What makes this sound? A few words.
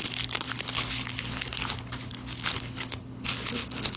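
plastic bag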